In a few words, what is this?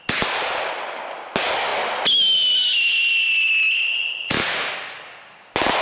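firework cake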